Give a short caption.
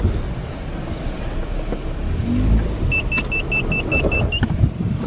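Car driving over a rough dirt track, heard from inside the cabin: a low engine and tyre rumble with frequent knocks and rattles from the bumps.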